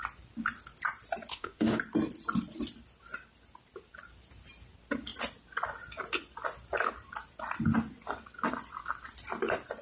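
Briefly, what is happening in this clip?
Close-miked chewing of adobo chicken neck and rice, with many short wet mouth clicks and smacks coming at irregular intervals.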